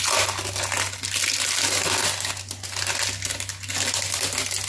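Thin plastic wrapper of a processed cheese slice crinkling as it is peeled off by hand, an irregular crackle, over a low steady hum.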